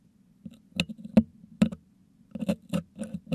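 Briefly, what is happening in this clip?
Metal dental hook picking and scraping crushed meringue out of the grille of a Blue Yeti microphone, right on the mic: a busy, irregular run of scratches and sharp clicks.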